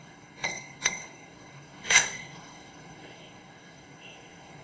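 Stainless steel spoon clinking against a glass mixing bowl while stirring grated cheese and corn: three short ringing clinks, the third the loudest.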